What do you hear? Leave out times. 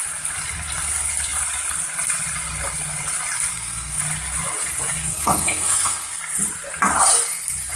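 A metal spoon stirring and scraping aloo gobi in a steel karahi, clinking against the pan now and then, over a steady high sizzle.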